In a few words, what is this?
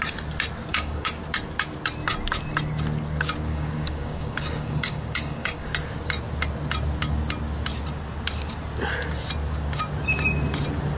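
knife chopping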